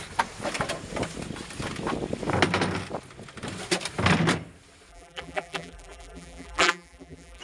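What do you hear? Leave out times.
Irregular knocks, clicks and bumps from a handheld camera being carried around a boat's fittings, over a rough rumble.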